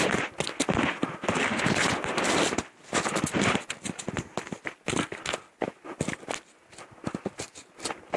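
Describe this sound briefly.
Footsteps on a leaf- and twig-strewn dirt forest trail, crackling and scraping irregularly.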